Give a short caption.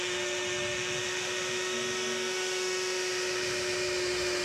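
Modified pulling tractor's engine at full throttle under load as it drags the weight-transfer sled.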